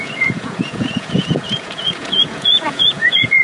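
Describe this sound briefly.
Eastern spot-billed ducklings peeping.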